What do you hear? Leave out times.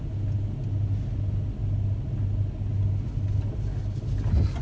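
Car engine idling, heard inside the cabin as a steady low hum.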